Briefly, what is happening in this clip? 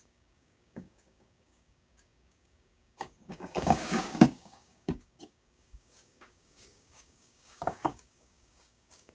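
Handling noise from a clear plastic storage drawer: it slides open and shut and parts clatter inside it, in a few short bursts of knocks and scrapes.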